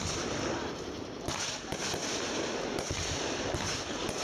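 Aerial fireworks shells bursting in quick succession: about seven sharp bangs at irregular gaps of a half second to a second, over a continuous dense hiss.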